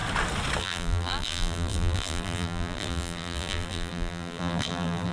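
Machete chopping wood: four sharp chops at uneven intervals, over a low steady rumble.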